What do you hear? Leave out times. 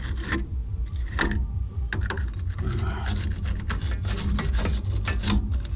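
Hands and a wrench working on a Mazda 6's front suspension at the stabilizer link: irregular metallic clicks and scraping over a steady low rumble.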